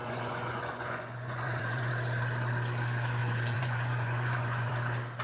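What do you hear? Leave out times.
Electric fan running with a steady low hum.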